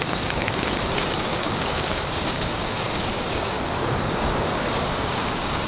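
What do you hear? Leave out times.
Forest ambience of insects chirring steadily at a high pitch, over a soft even background hiss with a few faint ticks.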